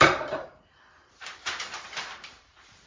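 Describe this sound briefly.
Newspaper pages rustling.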